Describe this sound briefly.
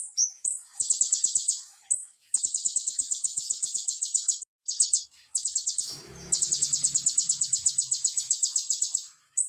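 Caged kolibri ninja sunbird singing rapid, dense high-pitched trills.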